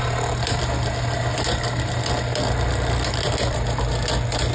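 Plastic Beyblade spinning tops clashing in a stadium: a run of irregular sharp clicks and knocks, a few a second, as the tops strike each other and the stadium walls.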